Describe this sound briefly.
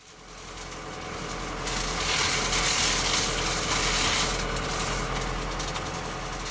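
Tractor-mounted flail hedge cutter at work: the tractor engine and the spinning flail head cutting through hedge branches.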